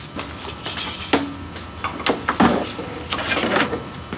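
Scattered light clicks and taps of hands handling a wiring harness and zip ties at a car's radiator support, the sharpest click about halfway through.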